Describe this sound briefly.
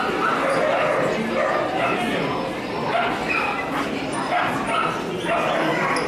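Dogs barking again and again in short yaps over the steady chatter of a crowd in a large hall.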